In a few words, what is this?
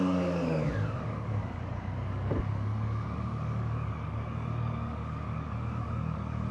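motorcycle engine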